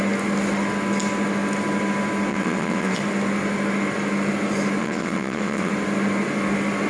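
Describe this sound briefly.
A steady mains-type hum with a constant low tone, unchanged throughout, and a few faint soft clicks over it.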